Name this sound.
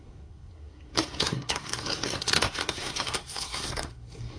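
plastic sleeve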